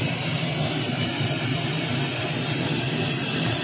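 Steady hiss with a low hum underneath, unchanging, with no distinct event.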